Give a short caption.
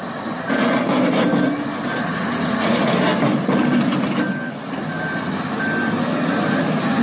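Two large wheel loaders' diesel engines running hard as the machines push against each other bucket to bucket, with several sharp clanks of the steel buckets striking.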